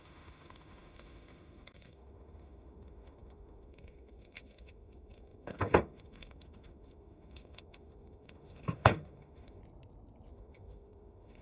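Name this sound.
chicken skin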